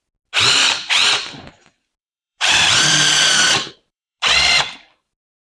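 Cordless drill spinning up in four bursts: two quick ones, a longer run of over a second, then another short one. It is drilling through the vinyl upholstery at the seat frame's mounting points.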